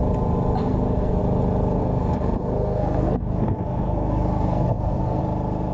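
A small engine on a fishing boat running steadily at constant speed, a loud even drone.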